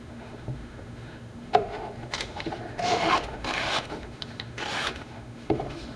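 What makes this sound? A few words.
paper tearing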